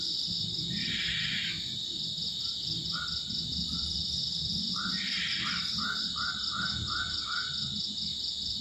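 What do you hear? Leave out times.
Night-time chorus of insects such as crickets: a steady high buzzing.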